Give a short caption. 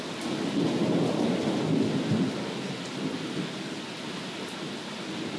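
Steady rain hissing down on a lawn and brick patio.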